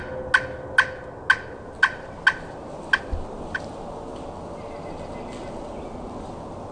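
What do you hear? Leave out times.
A pot-style friction turkey call, struck with a striker, sounding a series of about eleven short, sharp, turkey-hen-like notes.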